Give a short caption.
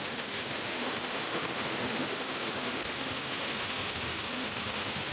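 Ground fountain firework spraying sparks: a steady, dense crackling hiss.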